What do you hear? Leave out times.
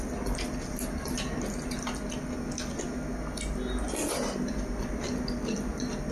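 Close-up eating sounds: chewing, and fingers mixing and picking up chicken biryani rice from a plate, with scattered soft clicks and a few sharp ones.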